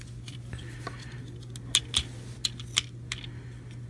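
Plastic parts of a transformable robot action figure clicking and snapping as its leg panels and joints are moved and locked into place: a scattering of short, sharp clicks.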